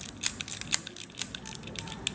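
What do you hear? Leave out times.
Crown of a 1940s Alpina pocket watch being wound.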